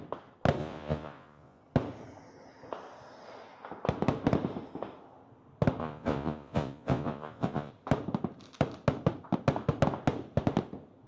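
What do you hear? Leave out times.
Aerial fireworks display: a string of sharp bangs with echoing tails.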